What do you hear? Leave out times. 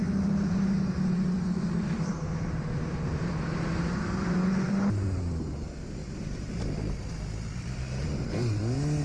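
BMW naked sport motorcycle's engine under way, its pitch rising and falling smoothly as the bike rides along.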